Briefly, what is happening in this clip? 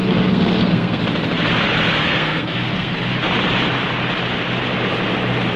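A military vehicle convoy running past as a steady, noisy rumble.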